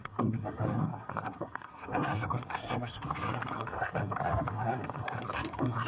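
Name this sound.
kayak splashing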